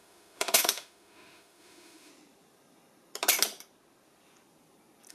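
Solari Udine Cifra 12 slave flip clock stepping its minute display twice, about three seconds apart. Each step is a short clatter of the flip cards falling over, one minute advanced for each pulse applied.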